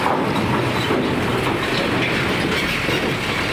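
Steady rattling and clattering of vehicles rolling over a ferry's steel loading ramp during loading, over the running of heavy truck engines.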